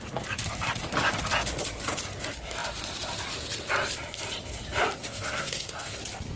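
A dog panting close by, with a few brief whimpers, over light clicks and knocks of metal parts and cardboard being handled.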